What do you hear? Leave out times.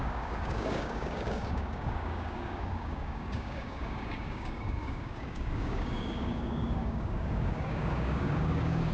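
Road traffic: cars and vans passing.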